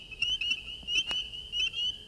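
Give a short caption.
A sustained winter chorus of spring peepers and ornate chorus frogs: many frogs calling at once in a dense, steady run of short, high peeping notes, played back from a vinyl record.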